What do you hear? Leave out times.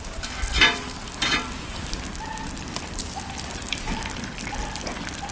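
Cubes of fat frying in a hot, wide iron pan.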